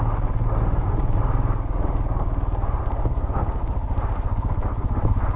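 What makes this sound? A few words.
motorcycle engine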